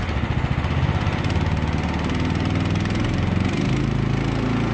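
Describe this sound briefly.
Small gasoline engine of a Norwood LM30 portable bandsaw mill running steadily under load while the band blade cuts through a log.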